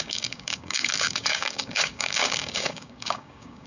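Foil wrapper of a hockey card pack being torn open and crinkled by hand, in quick crackling bursts that stop about three seconds in.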